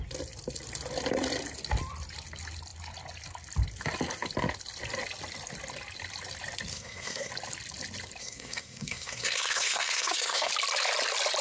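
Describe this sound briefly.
Tap water pouring and splashing over a whole raw chicken into a plastic bowl as it is rinsed.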